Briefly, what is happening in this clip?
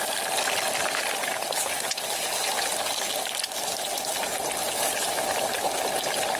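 Food frying in a pan: a steady sizzle with many small crackles and pops throughout.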